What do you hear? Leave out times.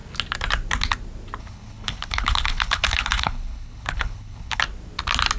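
Mechanical keyboard with Gateron Oil King v2 linear switches, typed on in quick bursts of keystrokes with short pauses between them.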